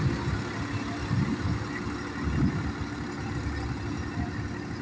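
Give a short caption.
Massey Ferguson tractor's diesel engine running steadily under load while it pulls a tine cultivator through flooded, muddy ground, with uneven low rumbling beneath the drone.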